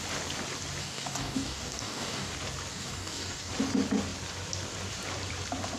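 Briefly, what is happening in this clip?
Battered banana fritters deep-frying in hot oil in a pan.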